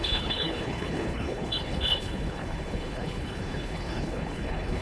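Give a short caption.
A DEMU passenger train running along the track, heard from its open doorway: the steady drone of the train and its wheels on the rails.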